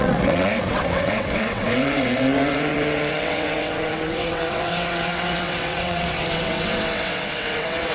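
Rail buggy engine at full throttle through a mud bog. Its pitch climbs over the first two or three seconds, then holds at a steady high note while the buggy ploughs through the mud, dipping slightly near the end.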